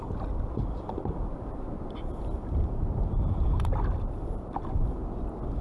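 Steady wash of sea water lapping against a kayak's hull, with wind on the microphone. A few light clicks of fishing tackle being handled, the sharpest about a second in and about three and a half seconds in.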